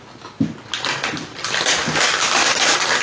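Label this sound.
crisp packet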